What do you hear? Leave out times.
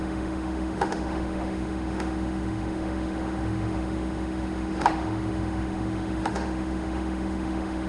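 Computer mouse clicks, about eight scattered single clicks.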